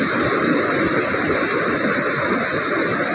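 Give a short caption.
Ocean surf: a steady, even rush of noise with no single wave crash standing out.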